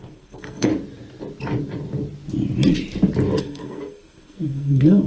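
An old brass shower valve stem being turned out of its threaded fitting in the wall by hand and pulled free, with small metallic clicks and scrapes. A man makes a brief vocal sound near the end.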